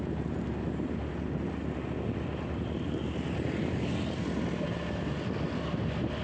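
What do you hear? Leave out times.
Steady rush of wind on the microphone over a motorbike's running engine while riding along a street.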